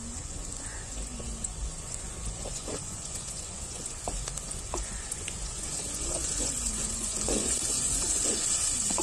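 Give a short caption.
Chopped onion, chillies and ginger-garlic paste sizzling in hot oil in a clay pot, stirred with a wooden spatula that scrapes and knocks against the pot.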